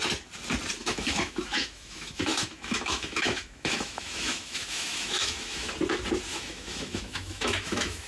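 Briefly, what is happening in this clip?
Fingernails scratching and picking at packing tape on a cardboard box, a run of irregular scrapes, taps and small tearing sounds.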